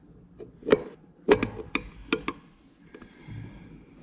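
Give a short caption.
Irregular sharp clicks and taps of hands and a hand tool working on the fuel injector lines and fittings of a 360 sprint car engine.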